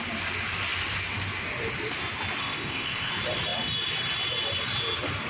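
Steady hiss of water spraying from a garden hose onto a bull and the wet floor as it is bathed.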